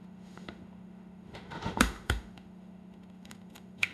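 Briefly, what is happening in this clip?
Electric food chopper with a glass bowl, run in three pulses by pressing down on its motor top.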